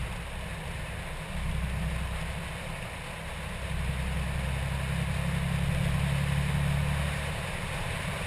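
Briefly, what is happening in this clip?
Wind buffeting the microphone of a camera mounted on a moving car, a rough uneven rumble over the steady rush of wind and road noise.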